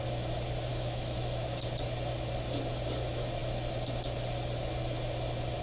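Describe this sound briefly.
Computer mouse button clicking.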